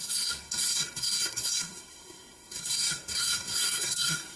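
A small stiff brush scrubbing a freshly soldered etched brass locomotive side on a steel plate: two bouts of about four quick scratchy back-and-forth strokes, with a short pause between.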